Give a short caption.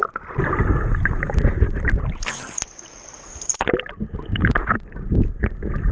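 Underwater sound heard through an action camera's waterproof housing: muffled rushing and gurgling water with scattered knocks and clicks as a snorkeler moves and kicks.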